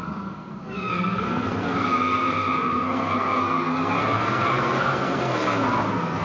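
Car tyres squealing in a burnout over a running engine. It starts suddenly, and a steady high squeal sets in about a second in.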